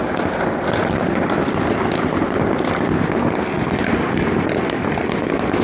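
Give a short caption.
Many consumer fireworks and rockets set off by private people across a neighbourhood at once: a continuous, dense crackle of overlapping bangs with no break.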